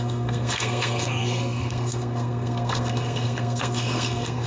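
Paper pages of a handmade junk journal being handled and turned: a few short, soft rustles and taps over a low steady hum.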